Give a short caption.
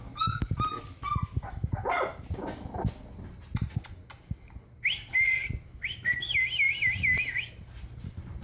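Three-week-old bulldog puppies whimpering, with a long run of short yelps that each fall in pitch.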